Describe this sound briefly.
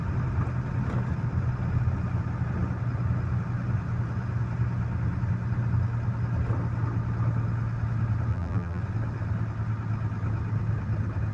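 A vehicle engine running steadily, heard from inside the cab while driving, with road noise.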